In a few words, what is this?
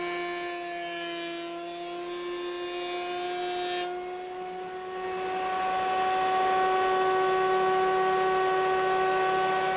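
jointer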